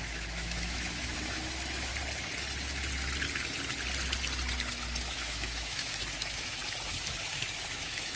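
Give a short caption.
Water pouring steadily from metal spouts of a public spring into a stone trough, a constant splashing hiss.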